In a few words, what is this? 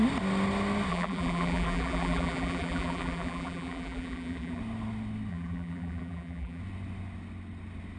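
motorcycle engine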